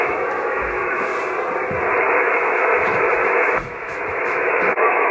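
Hiss of a Yaesu FT-991A transceiver receiving on 6 m single sideband (50.217 MHz) through its speaker, held within the narrow voice passband, with no station audible: an empty frequency after a CQ call. The hiss dips briefly about two-thirds through, with a small click just after.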